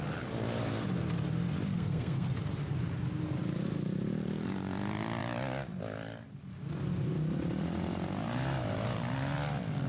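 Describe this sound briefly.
Several vintage twinshock motocross bikes racing past, their engines revving up and down through the gears and corners.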